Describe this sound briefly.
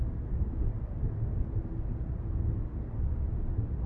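Car driving steadily along a road: a continuous low rumble of tyres and engine, with a faint hum that comes and goes.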